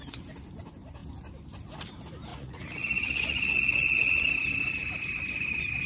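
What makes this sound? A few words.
insect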